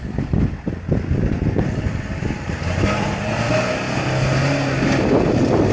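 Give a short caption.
Off-road 4x4 pickup truck driving over loose dirt and starting up a steep gravel bank.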